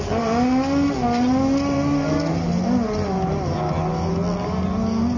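Race car accelerating hard down a drag strip from the start line, its engine revving with the pitch climbing and dipping briefly about two and a half seconds in.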